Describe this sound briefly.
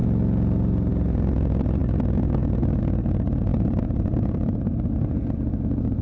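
Triumph Scrambler 1200 XC's 1200 cc parallel-twin engine running under way.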